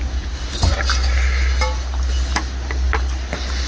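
A dog and a cat eating small raw fish off wooden deck boards: scattered short clicks and crunches of chewing and of fish knocking on the boards, over a steady low rumble.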